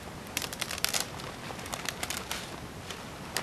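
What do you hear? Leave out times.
Dry twigs being handled and broken by hand, several clusters of sharp crackles and snaps with quieter rustling between them.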